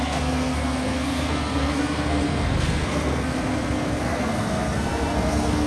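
Concrete mixer truck's diesel engine running steadily as the truck reverses, a low rumble with a held tone over it.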